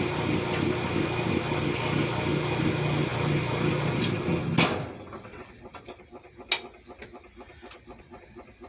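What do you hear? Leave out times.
Kenmore top-loading washing machine running: a steady motor hum with a fine pulsing texture.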